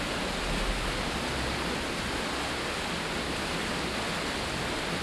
erkrath, neandertal, talstr, düssel unter brücke
lebhafter, eingegrenzter düsselfluss unter betonstrassenbrücke
soundmap nrw:
social ambiences/ listen to the people - in & outdoor nearfield recordings
neanderthal, talstrasse, brücke